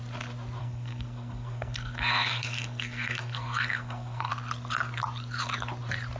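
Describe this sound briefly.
Close-miked mouth sounds of a candy cane being sucked and chewed: scattered wet clicks and smacks over a steady low hum.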